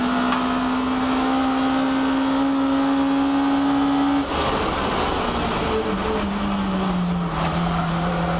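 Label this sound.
car engine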